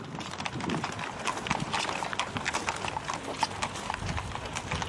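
Hooves of a pair of fiaker carriage horses clip-clopping on a paved street, with many quick, irregular clops.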